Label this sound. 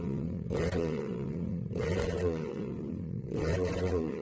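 motorcycle exhaust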